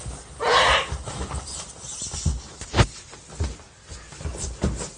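Plastic bags rustling and crinkling as a child moves around in them, with low thumps of feet on the floor. A loud crinkle comes near the start and a sharp knock about three seconds in.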